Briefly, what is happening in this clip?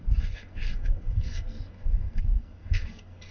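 Stiff paper envelope being unfolded and handled by hand, rustling and scraping in short bursts, over dull low bumps.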